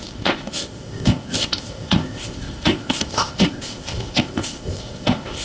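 Fingers poking and pressing thick blue slime in a plastic tub, making sharp sticky pops and clicks about once every second.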